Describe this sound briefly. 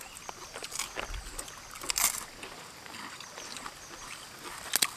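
Eating sounds of people eating with their hands: scattered crunches, clicks and small taps from chewing fried quail and picking food off banana leaves and plates.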